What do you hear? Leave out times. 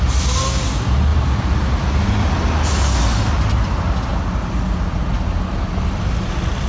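Town-centre traffic with bus engines running as buses move through a junction.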